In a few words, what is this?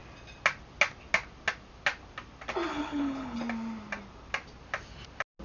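clicks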